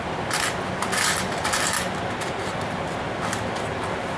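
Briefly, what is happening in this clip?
Small metal screws and washers clinking and rattling in a metal muffin tin as fingers pick through them.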